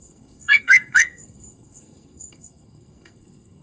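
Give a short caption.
Yellow-vented bulbul (trucukan) calling.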